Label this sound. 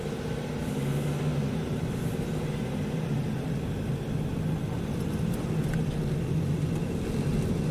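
car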